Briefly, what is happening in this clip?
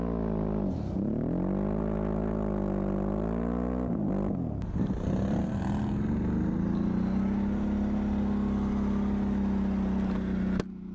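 CF Moto CForce 1000 ATV's V-twin engine revving up and easing off as it is ridden, its pitch rising and falling in about six long sweeps.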